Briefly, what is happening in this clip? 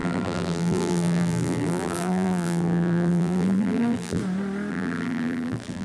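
Audi quattro rally car's turbocharged five-cylinder engine revving up and down over and over while the car is spun in circles on tarmac.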